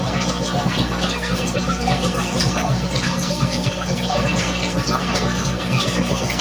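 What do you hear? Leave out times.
Aquarium air bubbling: a steady stream of fine bubbles rising through the water and fizzing and popping at the surface, over a steady low hum.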